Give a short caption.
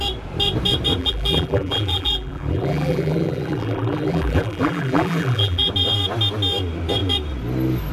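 Motorcycle engine revving up and dropping back again and again as it accelerates through traffic, its pitch rising and falling several times.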